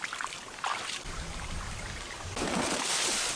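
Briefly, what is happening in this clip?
Water trickling over stones in a shallow stream, a steady rushing hiss broken by a few short louder bursts.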